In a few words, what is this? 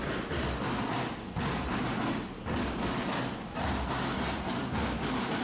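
drums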